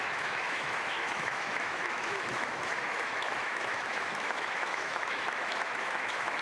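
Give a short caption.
Large audience clapping steadily in a big hall, a long unbroken round of applause.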